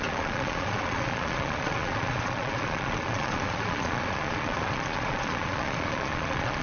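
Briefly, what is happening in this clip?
Dried anchovies frying in hot oil in a wok: a steady sizzle.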